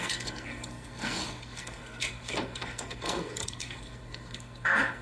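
Light clicks and clatter of die-cast toy cars being handled and set into a plastic track's starting gate, with a sharper click about halfway through and a louder knock near the end, over a faint steady hum.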